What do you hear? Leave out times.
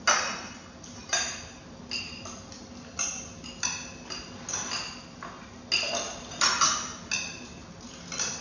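Metal spoons clinking and scraping against ceramic plates and bowls as people eat.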